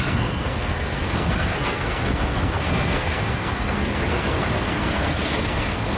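Freight train cars rolling past on the rails: a steady rumble of steel wheels on track, with a few brief sharper metallic noises.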